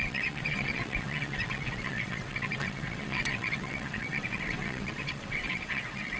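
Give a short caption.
A flock of common redshanks calling.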